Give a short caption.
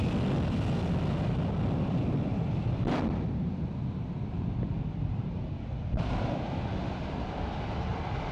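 Jet engine of a jet-powered semi truck running with a steady high whine over a heavy rumble.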